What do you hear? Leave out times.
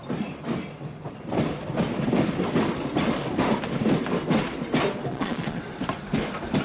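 Hiroshima Electric Railway tram passing close by, its wheels clacking over track joints.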